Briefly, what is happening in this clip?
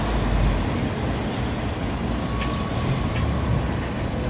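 Steady road traffic noise.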